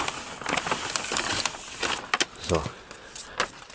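Handling noise inside a car: rustling and a few short, sharp clicks as a gauge pod and its loose wiring are moved about.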